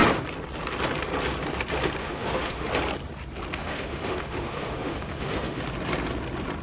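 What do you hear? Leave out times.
Tent fabric rustling and crinkling as it is handled and folded up.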